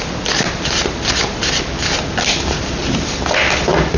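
A deck of oracle cards being shuffled by hand: a series of soft, irregular card slaps and riffles, the loudest about two and a half and three and a half seconds in.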